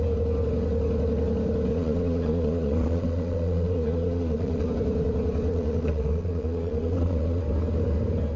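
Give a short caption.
Motorcycle engine running at a steady cruising speed: an even engine drone over a low rumble, with no change in pitch.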